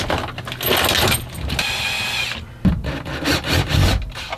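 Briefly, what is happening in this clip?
Hands handling tools, wiring and a metal electrical box, with scattered clinks, knocks and rustling scrapes, while an old RV transfer switch is disconnected and lifted out.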